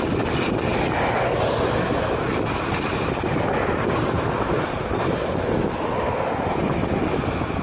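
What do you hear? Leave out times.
Freight train passing on the track, its wheels clicking rhythmically over the rail joints.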